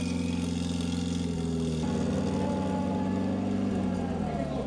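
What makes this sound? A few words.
fire pump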